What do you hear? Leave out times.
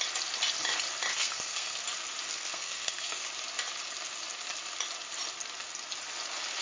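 Chopped onion and scallion sizzling as they fry in hot oil in a metal pot, with a metal spoon stirring and now and then knocking against the pot.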